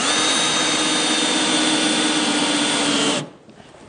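Cordless drill spinning up quickly and running at a steady high speed for about three seconds, drilling through the plastic Hyfax runner into the sled hull, its pitch sagging slightly near the end before it stops.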